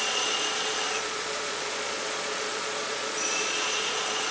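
Belt grinder running an old 80-grit ceramic belt, grinding the edge of a hardened steel tool. Under a steady motor hum, a higher-pitched grinding whine comes in twice, each time for a second or so.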